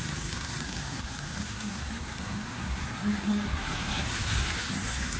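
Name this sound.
floodwater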